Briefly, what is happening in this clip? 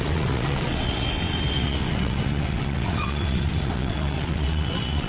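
Road traffic at a busy junction: motorcycle, scooter, auto-rickshaw and car engines running and passing.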